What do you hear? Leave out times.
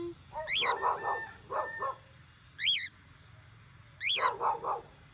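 Pet parrots calling: repeated sharp, high screeches that rise and fall quickly, mixed with short, harsher, lower squawks.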